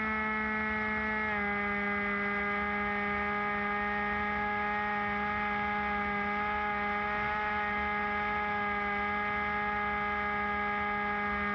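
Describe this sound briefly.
Brushless electric motor and pusher propeller of a HobbyKing Bixler model glider running in flight, heard from the cockpit camera as a steady whine over wind rush.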